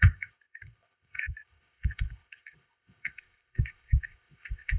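Typing on a computer keyboard: separate, irregular keystrokes, each a short click with a dull thump, about two to three a second.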